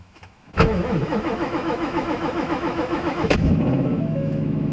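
Ford Mustang GT's 5.0-litre V8 cold-starting in about −20 °C cold: it catches about a second in with a loud flare and runs a little rough and uneven for a few seconds, then settles into a steady idle.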